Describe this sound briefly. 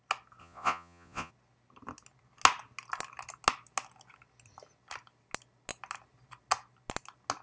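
Small screwdriver driving a screw back into the plastic underside of a Logitech M305 wireless mouse.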